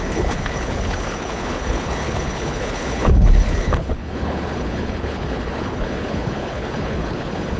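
Heavy rain falling on a campervan, heard from inside the cab. About three seconds in, a door shuts with a heavy thump, after which the rain sounds duller. A faint steady high tone stops at the same moment.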